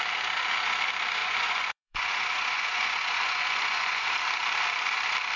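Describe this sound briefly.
Milling machine spindle running while an end mill cuts a keyway in a 4340 chromoly steel billet: a loud, steady metal-cutting noise.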